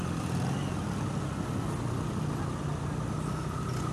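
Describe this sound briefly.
A Honda CBR600F's inline-four engine running at low revs in slow procession traffic, its pitch rising and falling a little a few times as the throttle is eased on and off, among the engines of many other motorcycles.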